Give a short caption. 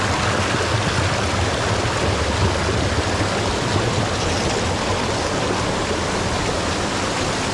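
Rushing water of a hillside stream, a steady even rush.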